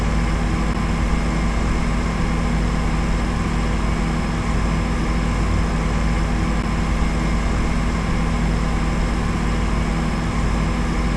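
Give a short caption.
Steady low droning hum with a wash of hiss and a few fixed tones, unchanging throughout with a slight flutter.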